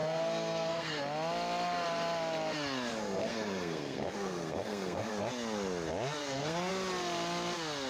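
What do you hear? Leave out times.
Stihl two-stroke chainsaw cutting into wood during carving, its engine revved up and let back down again and again as the bar bites and comes out of the cut.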